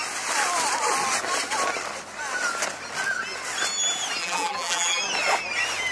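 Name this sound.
birds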